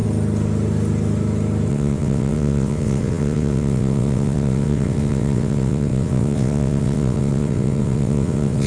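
A steady low hum that does not change, like a motor running, with a brief faint rustle near the end.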